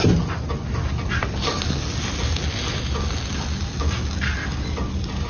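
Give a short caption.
Chicken kebab skewers sizzling faintly over a charcoal grill.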